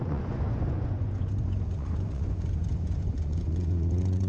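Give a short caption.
Kawasaki ZX-14R's inline-four engine running at riding speed with wind rushing over the microphone.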